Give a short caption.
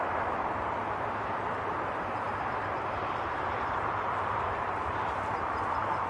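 A huge murmurating flock of small birds wheeling overhead, heard as a steady, dense rush of sound.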